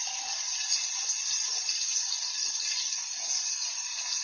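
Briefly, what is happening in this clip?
Chopped okra sizzling as it fries in oil in a clay pot.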